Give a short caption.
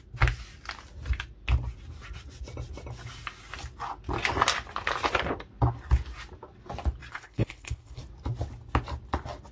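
Paper being rubbed and handled on a work table.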